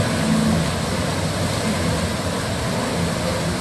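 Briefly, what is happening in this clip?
The sternwheel steamboat Natchez running as it pulls away: a steady low hum over a constant wash of noise from its machinery and its paddlewheel churning the water.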